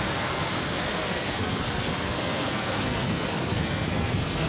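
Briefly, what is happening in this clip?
Large waterfall plunging into a rocky gorge.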